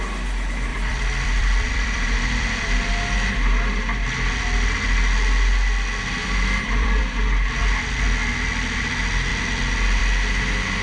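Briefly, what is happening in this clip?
Massey Ferguson 6465 tractor's diesel engine running steadily as the tractor drives along a road, with a steady high-pitched whine over the engine note.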